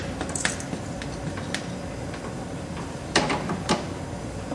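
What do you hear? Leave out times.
Scattered light clicks and taps from an AC refrigerant recharge can's hose and fitting being handled and connected to the truck's AC line.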